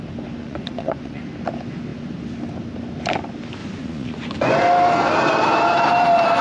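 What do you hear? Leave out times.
Knocks and clicks of the camera being handled and set down.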